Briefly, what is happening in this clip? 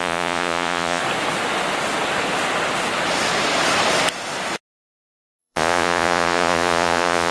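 Steady rushing of falling water from Hiilawe Falls.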